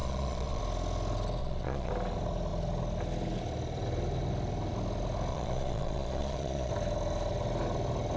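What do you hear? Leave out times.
Small fishing boat's outboard motor running steadily at an even pitch.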